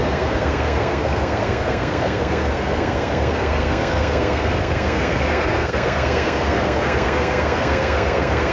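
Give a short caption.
Steady low rumble of a passenger ferry's engine under way, mixed with the constant rush of the churning propeller wake behind the stern.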